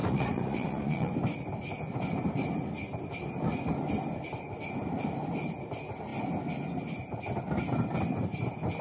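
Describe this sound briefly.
Sleigh bells jingling in a steady, even rhythm over a continuous low rumble.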